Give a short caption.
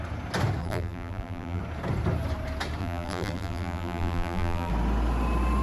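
Natural-gas automated side-loader garbage truck working a recycling cart: engine running with a faint hydraulic whine as the arm lifts and dumps it. There are sharp knocks from the cart and arm at four points.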